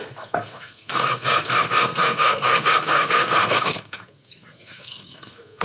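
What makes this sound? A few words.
saw and hatchet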